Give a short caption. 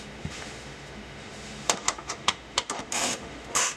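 Hand ratchet clicking in short runs, with metallic clinks from the socket and tools, as heat-shield bolts are snugged down lightly by hand.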